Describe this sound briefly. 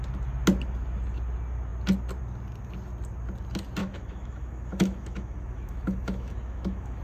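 Irregular small metallic clicks of a pocketknife's screwdriver blade turning a hose-clamp screw, tightening the clamp on a fuel hose, over a steady low background rumble.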